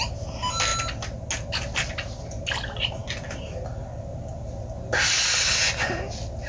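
Small plastic clicks and knocks of Lego pieces and figures being picked up and set down on the course. About four and a half seconds in there is a louder hissing rustle lasting about a second, and a fainter one comes near the end.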